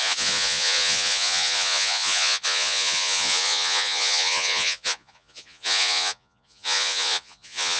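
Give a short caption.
Kress cordless hedge trimmer running and cutting through hedge branches, a dense high-pitched noise that stops for a moment about a dozen times.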